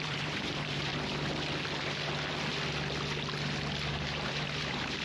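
Water rushing and hissing steadily along a moving catamaran's hull, with a constant low engine hum beneath it.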